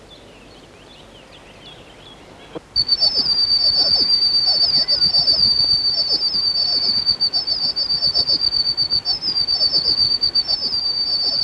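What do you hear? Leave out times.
Chickadee calls.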